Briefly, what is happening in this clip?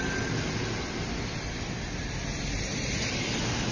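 Street traffic, with motorcycles passing close by.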